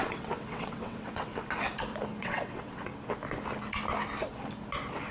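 A wooden rice paddle scraping and clicking against a small stainless steel rice bowl as rice is scooped out, in a string of irregular light clicks.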